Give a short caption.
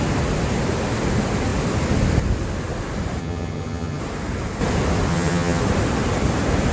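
White water of the Banias stream rushing over rocks and rapids.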